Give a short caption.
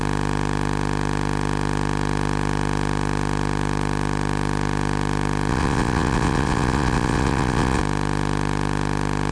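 A loud, steady hum made of many tones, strongest low down, that does not change at all throughout. It has none of the rise, fall and breaks of voices chanting.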